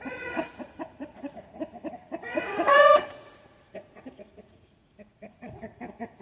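Chickens clucking in a quick, steady run of short clucks, with one loud, drawn-out squawk about two and a half seconds in.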